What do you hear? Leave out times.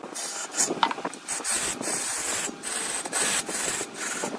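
Wood being turned on a large wood lathe: a continuous rough scraping hiss broken by many irregular ticks, with a faint steady tone underneath.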